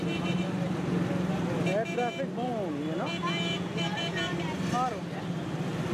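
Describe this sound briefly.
Busy street traffic.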